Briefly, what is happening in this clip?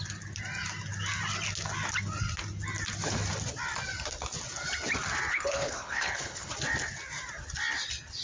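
A flock of house crows calling as they feed, many short caws overlapping throughout.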